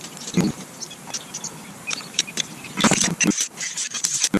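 Scattered light clicks and knocks of metal hand tools and brake caliper parts being handled and set down, with a cluster of them about three seconds in.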